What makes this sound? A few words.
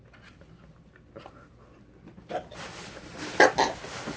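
human vocalization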